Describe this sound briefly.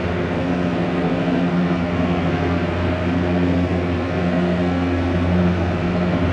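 Fan running steadily: an even rush of air with a steady low hum beneath it.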